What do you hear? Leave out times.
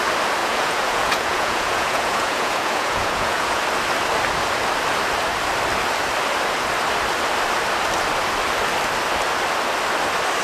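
Steady, even rush of running water with no distinct events.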